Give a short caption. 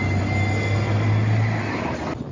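Road traffic going by close at hand.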